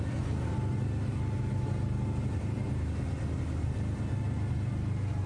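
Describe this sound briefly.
BRDM-2 armoured scout car's engine running steadily under load as the vehicle drives on its four main wheels.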